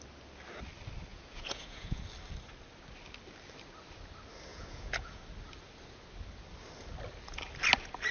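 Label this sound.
splash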